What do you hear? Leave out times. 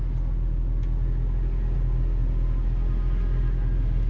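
Race car engine heard from inside the cabin, running with a steady drone and no revving. The driver has no acceleration, which he blames on a failed throttle cable.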